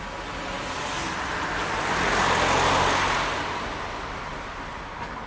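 Busy city street traffic: steady road noise with one vehicle passing close by, swelling to its loudest about halfway through and then fading away.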